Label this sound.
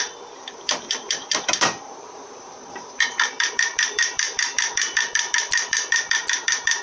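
tapping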